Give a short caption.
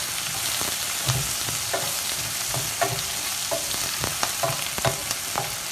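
Chopped onions and peppers sizzling in oil in a stainless steel pan, stirred with a wooden spoon that scrapes and knocks against the pan at irregular moments. The vegetables are being fried until soft.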